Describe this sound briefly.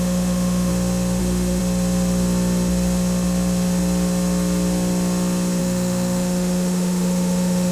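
Steady electrical mains hum with several overtones over a faint hiss, unchanging throughout.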